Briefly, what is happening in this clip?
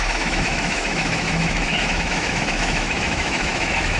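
Heavy diesel engines of earthmoving machines, a wheel loader and an excavator, running steadily with a low hum.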